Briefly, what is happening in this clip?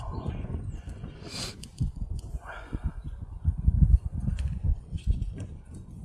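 A stack of thin metal-cutting discs being thumbed through by hand and counted, the discs clicking against one another, with quiet muttered counting.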